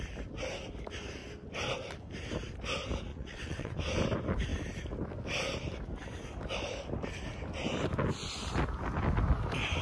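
A runner breathing hard through the mouth in a steady rhythm, about two breaths a second, while running uphill. Wind rumbles on the microphone underneath.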